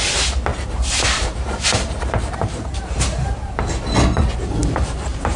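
Chalk writing on a chalkboard: sharp taps of the chalk meeting the board and short scratchy strokes as letters are formed.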